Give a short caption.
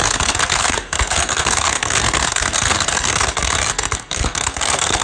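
Jupiter 'Apollo' Italian fountain firework burning, a hissing spray of sparks.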